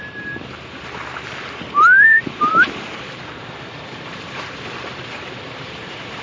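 Two loud, short rising whistles about two seconds in, half a second apart, over steady wind and sea noise on a boat.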